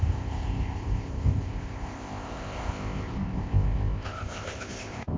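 Street traffic noise: a steady low rumble of road vehicles, with a brief high tone about four seconds in.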